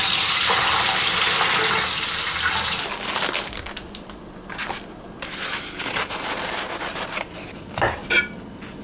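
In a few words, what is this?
kitchen sink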